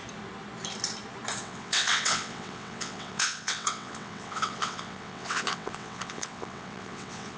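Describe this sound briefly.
Light clinks and clicks of kitchen utensils and measuring spoons being handled and set down, scattered irregularly over a low steady hum; the stand mixer is not running.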